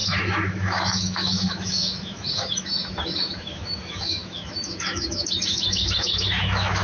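Small birds chirping: many short, high notes in quick runs, with a faint steady low hum underneath.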